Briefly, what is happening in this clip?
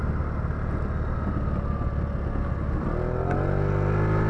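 Small single-cylinder engine of a motorized bike running on the move.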